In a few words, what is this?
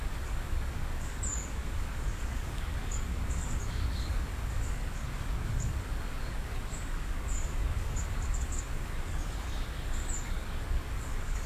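bird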